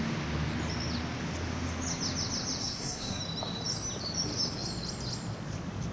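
A small bird chirping and trilling in quick high notes for a few seconds, over a steady low rumble and hiss of background noise.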